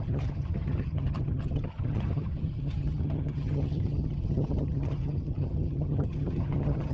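Heavy wind buffeting the microphone of a mountain bike ridden fast downhill, over tyres running on dirt and many short knocks and clatters from the bike.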